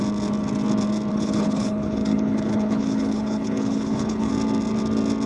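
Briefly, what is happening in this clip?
VW Polo 1.4 16v four-cylinder engine running hard at a fairly steady pitch, heard from inside the rally car's cabin along with a steady rush of road noise.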